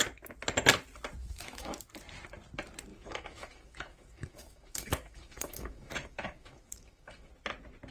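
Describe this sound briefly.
Wicker pram hood being fitted and fastened by hand: rustling and creaking of the wicker with scattered clicks and knocks of the metal hinge fittings and screws.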